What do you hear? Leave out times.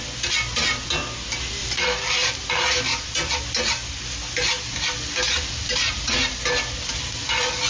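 A slotted metal spatula scraping and tapping against a cast-iron skillet in frequent irregular strokes, stirring dove breast pieces with onion and garlic that sizzle steadily in oil.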